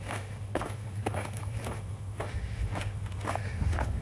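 Footsteps of a person walking at a steady pace, about two steps a second, over a low rumble.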